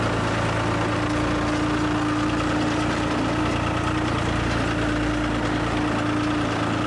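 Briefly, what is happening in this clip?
Fiat 450 DT tractor's three-cylinder diesel engine running steadily under load, pulling a loader wagon as it picks up hay.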